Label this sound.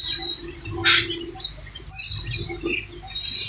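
bird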